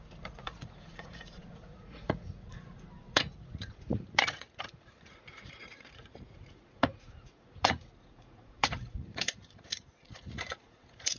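Small hatchet chopping and splitting sticks of wood into kindling: sharp, irregular knocks of the blade into the wood, some in quick pairs and some a second or more apart.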